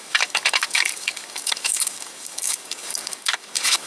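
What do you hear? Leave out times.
Split kindling and sticks knocking and clattering on a steel fire tray as a small campfire is laid and lit.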